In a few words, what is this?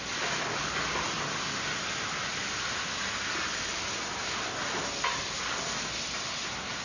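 background noise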